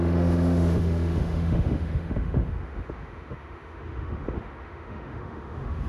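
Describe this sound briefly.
Road noise from a vehicle travelling on a motorway.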